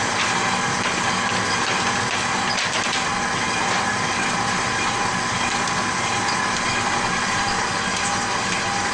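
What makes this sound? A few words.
stand mixer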